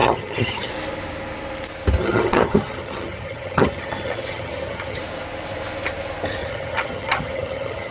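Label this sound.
hand saw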